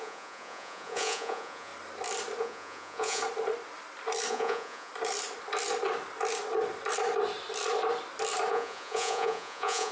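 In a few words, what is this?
scraping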